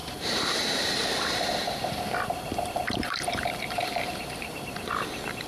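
Mallard drake dabbling its bill at the water's surface: small splashes and drips, with one sharper splash about halfway through.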